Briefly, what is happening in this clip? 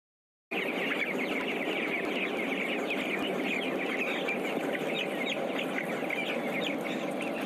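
A large flock of broiler chickens clucking and peeping together in a dense, continuous chatter.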